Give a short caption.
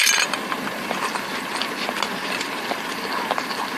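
A small dog eating finely crushed dry kibble from a stainless steel bowl: faint licking and chewing ticks.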